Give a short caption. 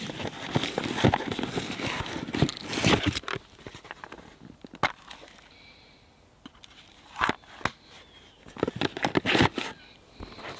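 Hands rummaging through a soft-sided tackle box.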